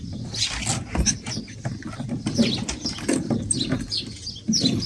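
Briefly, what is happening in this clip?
White Swiss Shepherd puppies playing in and around a plastic paddling pool: scattered knocks and scrabbling, with a steady stream of short high chirps and squeaks.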